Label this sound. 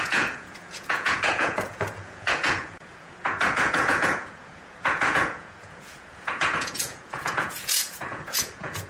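wood lathe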